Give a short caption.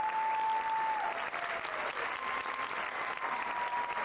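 Audience applauding at the close of a dance performance, with a few long whistles from the crowd over the clapping.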